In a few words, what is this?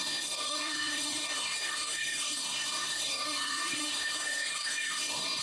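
CNC milling machine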